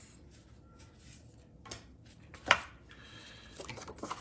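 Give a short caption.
Sliding-blade paper trimmer cutting cardstock.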